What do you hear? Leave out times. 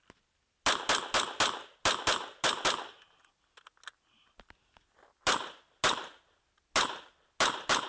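A shot timer's short start beep.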